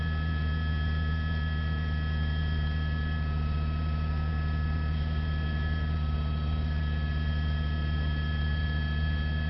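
A faint, steady low hum with a few thin, steady high tones above it, unchanging throughout.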